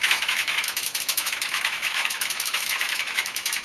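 Fast, continuous clatter of typing, many clicks a second, tapering off near the end.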